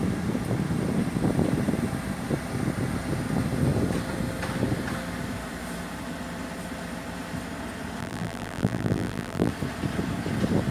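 Case CX210B excavator's diesel engine running as the machine works. It eases to a steadier, quieter hum for a few seconds past the middle and picks up again near the end, with a couple of sharp knocks.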